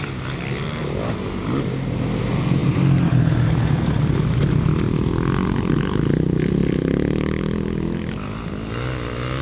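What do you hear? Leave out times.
Enduro dirt bikes riding past one after another, engines revving up and down as the riders accelerate and shift.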